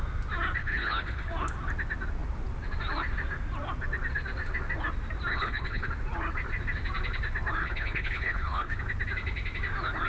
Niévroz, Les Grenouilles du Lac des Pyes / Frogs at the Pyes lake. It was during the week without planes because of the volcano in Iceland. Frogs were soooo happy.